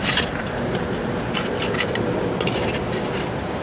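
Hand trowel digging in soil beside a plastic valve box: scattered short scrapes and clinks against a steady background.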